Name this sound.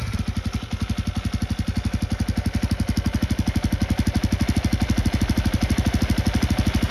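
motorcycle engine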